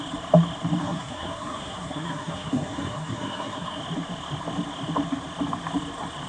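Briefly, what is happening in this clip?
Steady pulsing chorus of night insects.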